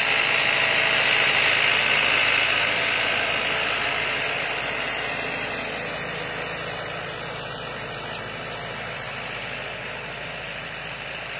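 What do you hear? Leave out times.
Massey Ferguson tractor's diesel engine running steadily while hitched to a trolley piled with sacks.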